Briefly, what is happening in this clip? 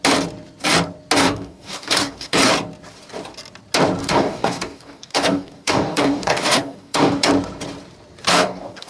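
Compost being rubbed and pushed back and forth across a wire-mesh sieve on a wooden frame, sifting into a wheelbarrow below.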